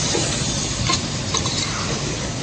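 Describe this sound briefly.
Steel spoon stirring mutton and tomato pieces in a pressure cooker pot, with scattered clicks and scrapes of the spoon against the metal over a steady sizzle from the frying masala.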